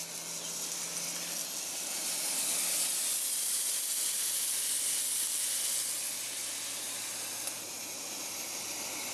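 Bacon rashers sizzling in a frying pan over a portable gas stove, with a steady hiss from the burner and a low hum that drops in pitch about halfway through.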